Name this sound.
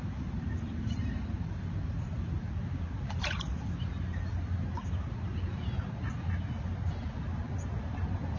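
dog splash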